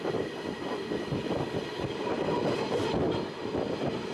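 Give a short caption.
Passenger train running at speed, heard from inside the carriage.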